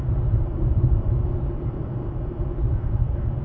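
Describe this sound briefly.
Steady low wind rumble on an outdoor microphone.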